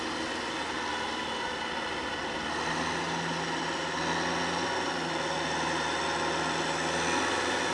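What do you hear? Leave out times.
Kubota M6040SU tractor's four-cylinder diesel engine running steadily as it works through a wet paddy field, with the rotary tiller churning the mud.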